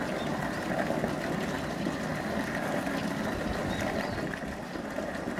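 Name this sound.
running water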